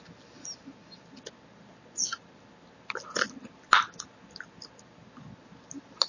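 Close-miked chewing gum: scattered soft wet clicks and smacks as the mouth works the gum. About three and a half seconds in there is one loud, sharp pop from the gum.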